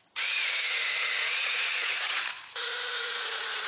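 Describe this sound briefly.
Battery-powered 20-volt mini chainsaw (Alloyman 6-inch) running and cutting through tree branches.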